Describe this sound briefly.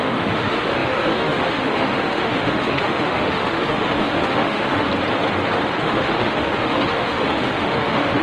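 Heavy rain falling steadily: a dense, even hiss with scattered sharper drop taps.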